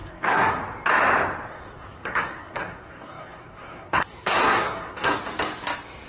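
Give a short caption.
Aviation snips cutting through sheet-metal flashing trim in a series of sharp snips.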